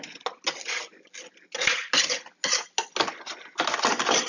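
Putty knife scraping caked grass clippings off the underside of a Honda HRR216 lawnmower deck in short, irregular strokes, with one sharp click about two seconds in.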